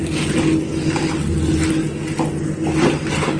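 Wooden spatula stirring fried soya chunks through thick sauce in a pan: faint, scattered scrapes and taps over a steady low hum.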